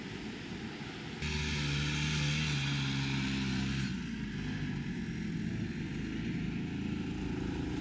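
Wind and rolling noise from a moving mountain bike, then about a second and a half in a motorcycle engine cuts in suddenly. The engine is loudest for a few seconds, then runs on steadily at a lower pitch as the motorcycle comes up the trail and stops.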